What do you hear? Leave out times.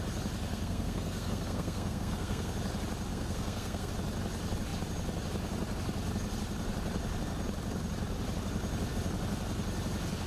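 Boeing CH-47 Chinook with its twin Lycoming T55 turboshaft engines running and tandem rotors turning: a loud, steady rotor beat with a thin high turbine whine over it.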